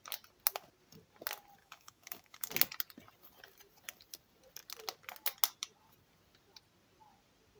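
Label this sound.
vacuum sealer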